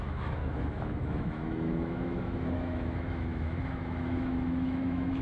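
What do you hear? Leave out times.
Can-Am Maverick X3 turbo side-by-side engine running steadily while driving along a dirt trail.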